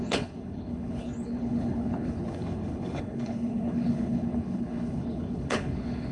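Two sharp cracks, about five seconds apart, of raw eggs smashing onto a VHS tape lying on concrete.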